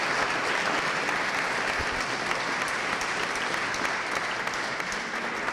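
Audience applauding, dense and even, easing off near the end.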